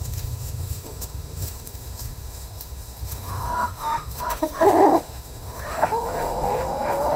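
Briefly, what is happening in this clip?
Chickens clucking and calling.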